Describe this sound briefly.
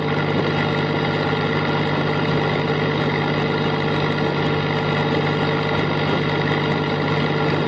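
A fishing boat's engine running with a loud, steady hum that does not change.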